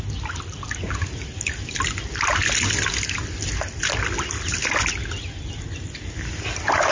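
Water sloshing and trickling as a cast net is hauled by hand out of shallow water, with short splashy bursts and a louder burst of splashing near the end.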